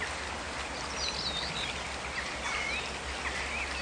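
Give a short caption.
Stream water running steadily.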